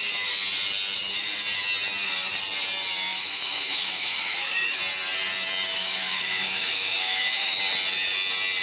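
Angle grinder with a cut-off disc cutting a long straight line through steel sheet: a steady, high grinding hiss from the disc in the metal over the motor's running.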